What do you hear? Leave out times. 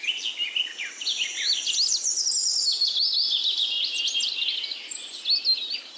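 Birdsong.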